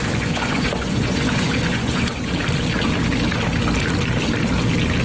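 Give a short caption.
Hot oil sizzling and crackling steadily around a whole snapper deep-frying in a pan.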